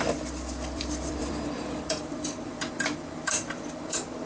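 Light, scattered clicks and taps of a thin hand tool against the plastic parts of a cassette deck mechanism while a rubber drive belt is fitted, the loudest tap about three and a half seconds in. A faint steady hum lies underneath.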